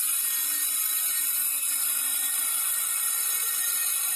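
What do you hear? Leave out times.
Circular saw with a metal-cutting blade cutting through sheet metal.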